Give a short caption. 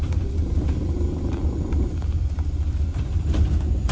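Low rumble of engine and road noise heard inside a moving bus, with a few short knocks and rattles.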